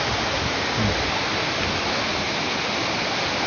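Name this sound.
waterfall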